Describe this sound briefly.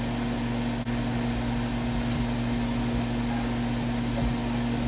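Steady machine hum from a running appliance or fan, an even low drone that does not change.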